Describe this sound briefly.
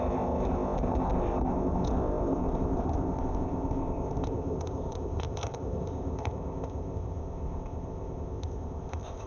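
An engine passing by.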